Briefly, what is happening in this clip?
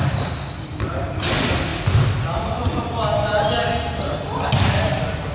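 Futsal ball being kicked and bouncing on a court floor: a dozen or so sharp thuds at irregular intervals.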